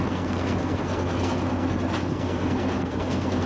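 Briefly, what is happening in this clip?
TU4 narrow-gauge diesel locomotive under way, heard from inside the cab: a steady low engine drone with the clatter of the train running on the rails and a few sharp clicks from the wheels.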